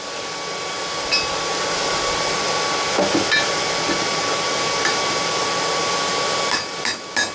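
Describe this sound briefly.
Hand hammer striking the hot jaws of a pair of blacksmith's tongs on a steel anvil, working the jaws down narrower. A few scattered taps come first.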